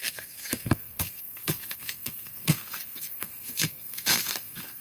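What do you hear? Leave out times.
A blade chopping at the base of bamboo shoots to cut them free.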